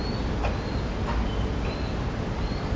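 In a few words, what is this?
outdoor ambience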